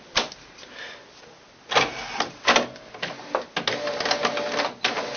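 All-in-one printer's flatbed scanner running a scan: a couple of clicks, then the scan carriage motor whirring and rattling, with a steady tone from it near the end.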